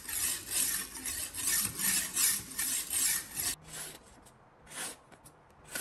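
Coarse sharpening stone rubbed rapidly back and forth along a steel kitchen knife edge, a gritty rasp at about four strokes a second. The strokes stop about three seconds in, followed by three quieter swishes of the sharpened blade slicing paper.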